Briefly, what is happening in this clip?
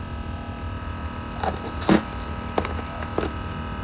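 Sharp clicks and crunches, about a dozen, from plastic seed trays and drip-line tubing being handled close up. Underneath is a faint, steady hum with a few held tones: the small solar-powered drip-irrigation pump running quietly.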